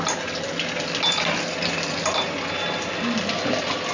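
Water running steadily into a stainless steel sink, with a few light clinks of a drinking glass.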